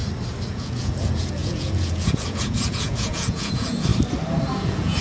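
Chef's knife slicing raw beef thinly on a wooden cutting board: a quick rhythmic run of strokes, several a second, the blade rasping through the meat and against the wood.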